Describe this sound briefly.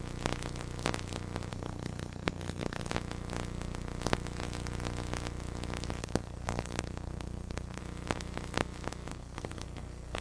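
Blank videotape audio track: low electrical hum with steady static and scattered crackling clicks throughout.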